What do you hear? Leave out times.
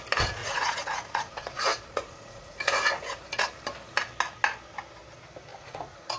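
Steel spoon stirring and scraping a thick onion-tomato paste frying in oil in an aluminium pressure cooker: irregular scrapes and clinks of metal on the pot over a faint sizzle.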